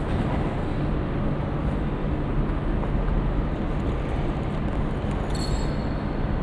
Ruzafa, Valencia, Valencia, España - Estación de Valencia